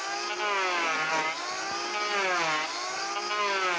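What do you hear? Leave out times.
Electric hand planer shaving a wooden door plank.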